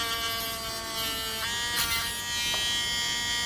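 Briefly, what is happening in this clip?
Small handheld rotary tool's motor whining steadily as its grinding stone sands the edge of a plastic SIM card, with a few sharp clicks where the bit catches.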